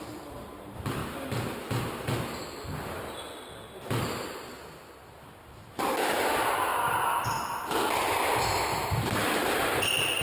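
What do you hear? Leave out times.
Squash rally in an enclosed court.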